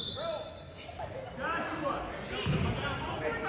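A referee's whistle blows one steady, high note for about a second. Players and spectators then shout in the gym, and a basketball thuds on the hardwood floor a couple of times near the end.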